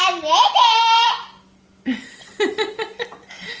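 A young child's laughter: a high-pitched laughing squeal for about the first second and a half, then after a short pause a run of short, choppy giggles.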